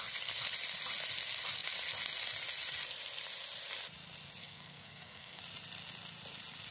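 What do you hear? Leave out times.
Vegetable strips and sliced onion sizzling as they fry in oil in a metal kadai.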